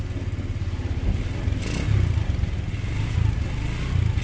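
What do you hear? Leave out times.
Yamaha XTZ125 single-cylinder four-stroke engine, bored out to 182cc, running on its first test after a rebuild.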